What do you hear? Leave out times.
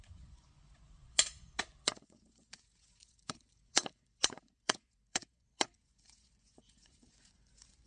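Sharp knocks and snaps in two irregular clusters.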